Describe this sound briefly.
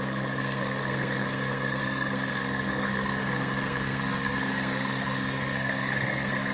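Universal motor rewired as a pulse motor, running steadily.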